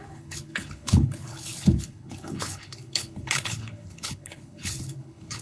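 Wheat-flour dough being kneaded by hand in a stainless steel bowl: soft, irregular squishing and light knocks, with two louder thumps about one and two seconds in. A faint steady hum runs underneath.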